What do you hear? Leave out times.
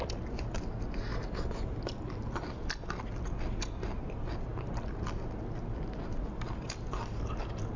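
Close-miked eating: biting and chewing with many short, sharp mouth clicks and smacks, over a steady low hum.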